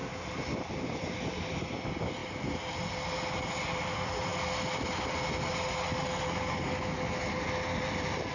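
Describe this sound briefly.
Airbus A380 airliner's four jet engines during a display pass, a steady rushing noise with a steady whine through it. It grows gradually louder as the aircraft comes nearer and overhead.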